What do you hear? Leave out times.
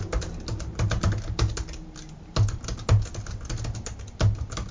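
Computer keyboard typing: quick, irregular keystrokes.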